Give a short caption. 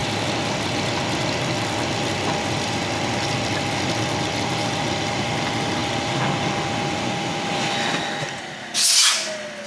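Milling machine spindle running steadily while a 5/8-inch ball end mill cuts a groove in a bronze crank arm, with scratchy crackle from the chips being cut.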